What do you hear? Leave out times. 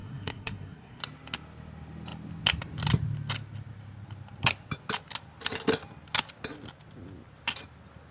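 A thin metal blade scrapes the friction face of a motorcycle disc brake pad in short, irregular strokes, picking out embedded metal grit that makes the brake squeal.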